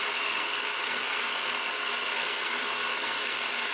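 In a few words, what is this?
milling machine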